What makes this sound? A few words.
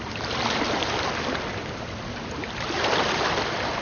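sea waves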